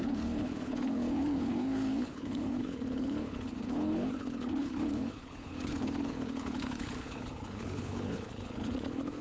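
Single-cylinder dirt bike engine being ridden, the throttle opened and closed over and over so the engine note rises and falls, with short lulls when the throttle is rolled off.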